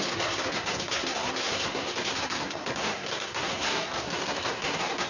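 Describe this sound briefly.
Firecrackers going off on the ground in a rapid, unbroken crackle of bangs.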